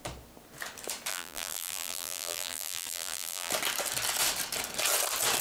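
A foil Panini Donruss basketball card pack being crinkled and torn open by hand. A run of crackling starts about half a second in and is loudest near the end.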